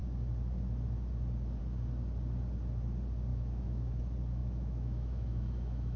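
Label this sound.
room hum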